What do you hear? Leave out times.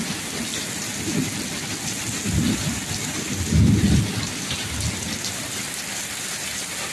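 Heavy rain pouring steadily onto a wet brick-paver sidewalk and street, with a steady hiss.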